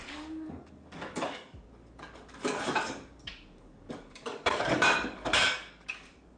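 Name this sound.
dishes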